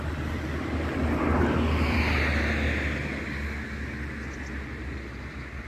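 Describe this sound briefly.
A vehicle passing by.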